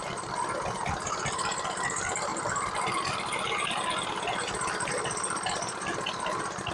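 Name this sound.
stationary engine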